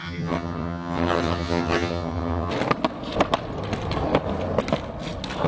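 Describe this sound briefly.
BMX bike wheels rolling over rough concrete, with many sharp knocks and clatters as the bike lands and hits the ground and ledges during street tricks.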